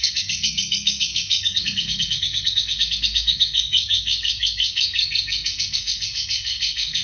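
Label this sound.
lovebird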